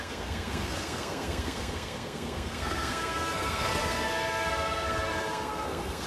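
A train running past with a steady rumble. About two and a half seconds in, its multi-note horn sounds for about three and a half seconds, falling slightly in pitch before it fades.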